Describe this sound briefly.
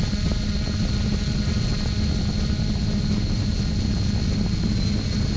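3DR Solo quadcopter's electric motors and propellers running in flight, heard from the GoPro mounted on the drone: a loud, steady hum with a layered whine.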